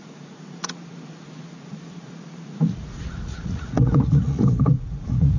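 Fishing rod being handled in a rod holder on a plastic kayak: a low rumble of rubbing comes in about three seconds in, then a quick run of sharp knocks.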